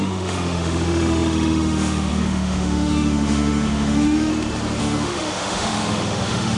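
Mercedes-Benz G-Class off-roader's engine working under load while driving over rough ground, the revs rising and falling. The revs sag about five seconds in and pick up again near the end.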